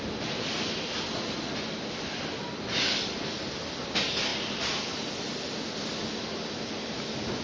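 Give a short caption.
Extrusion blow molding machine running with a steady noise, cut by several short hisses of compressed air.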